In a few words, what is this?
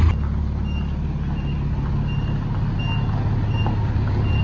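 reversing alarm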